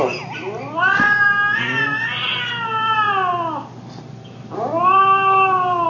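Siamese cat yowling: a short call at the start, then two long drawn-out calls, each rising a little and then sliding down in pitch, the second beginning about four and a half seconds in.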